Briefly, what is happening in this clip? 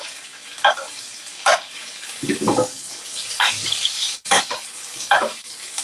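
Cannon of lamb being basted in a frying pan: hot fat sizzles while a metal spoon scoops and pours it.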